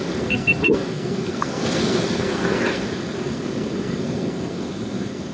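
Sea surf washing and churning against the foot of a rock ledge, a steady wash of water. Three quick high chirps just under half a second in are followed by a sharp knock, the loudest sound.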